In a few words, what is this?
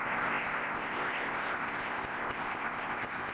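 applause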